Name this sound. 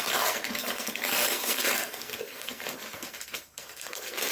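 wrapping paper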